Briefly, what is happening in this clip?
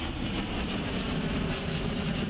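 A Boeing 737-800's twin CFM56 turbofans at takeoff thrust as the jet climbs away, a loud, steady roar.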